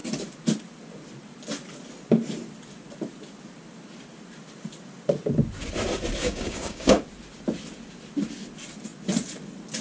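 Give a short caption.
Hand sanding of a Damascus steel knife blade: abrasive paper rubbed steadily back and forth along the blade's flats.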